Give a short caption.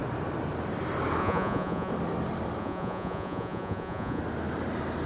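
Street traffic with motorbike engines running and tyres on the road, heard from a moving vehicle.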